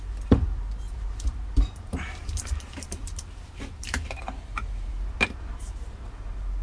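Glass bottles and a small glass jar being handled and set down: an irregular run of light clicks and clinks, with two louder knocks about a second and one and a half seconds in, over a low steady rumble.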